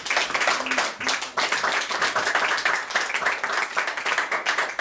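Audience clapping: many hands applauding together at once, dense and steady, thinning out only after it.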